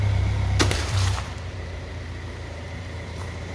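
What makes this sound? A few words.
car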